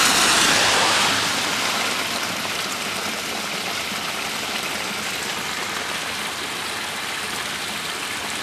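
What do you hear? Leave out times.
Flash-flood runoff pouring through a storm sewer grate and falling into the overloaded drain, a steady rushing of water.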